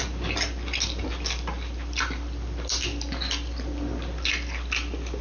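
Close-miked chewing of a mouthful of burrito: irregular mouth clicks and smacks, about a dozen over a few seconds, over a steady low hum.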